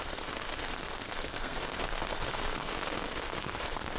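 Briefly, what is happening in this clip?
Heavy rain falling steadily, countless drops hitting a surface, swelling in strength a few times.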